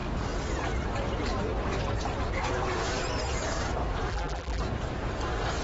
風櫃西港漁港, Penghu County - In the fishing port pier
Small fishing port, Small fishing village
Zoom H6 +Rode NT4
23 October, ~15:00